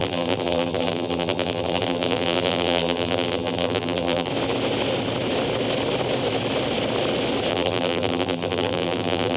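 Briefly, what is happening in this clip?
Air Tractor 402B's PT6A turboprop engine and propeller running steadily at landing power, a whine over a drone and wind rush, getting gradually quieter as the plane slows on the runway.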